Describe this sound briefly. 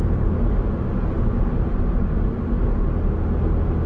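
Steady in-cabin noise of a car cruising on a highway: low tyre and road rumble with engine hum, heard from inside the car.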